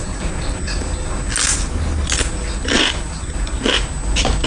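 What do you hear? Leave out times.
About seven short, sharp clicks at uneven intervals over a low rumble.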